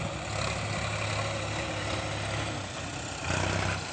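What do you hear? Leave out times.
Sonalika diesel tractor engine running steadily while pulling a loaded trailer.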